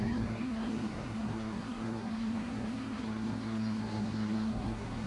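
A steady low hum made of several pitches, with small songbirds chirping over it in short, quick rising and falling notes.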